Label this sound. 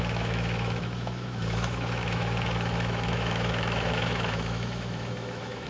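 mini excavator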